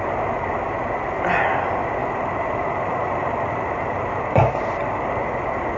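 Two soft breathy exhales, then one sharp knock about four and a half seconds in as an aluminium soda can is set down on the tabletop.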